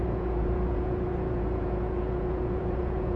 Luzhu, Kaohsiung - inside the Trains
from Zhongzhou Station to Luzhu Station, Trains traveling, Train crossing, Train broadcast message, Sony ECM-MS907, Sony Hi-MD MZ-RH1
路竹區 (Lujhu), 高雄市 (Kaohsiung City), 中華民國, 29 March 2012, ~15:00